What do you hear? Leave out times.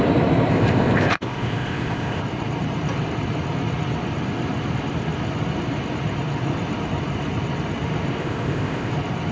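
Steady mechanical hum with a few held tones.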